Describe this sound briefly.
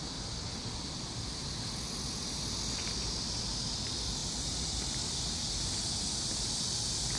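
A steady, high-pitched chorus of insects in the grass, growing gradually louder, over a low rumble and a few faint footfalls of a person and dog walking.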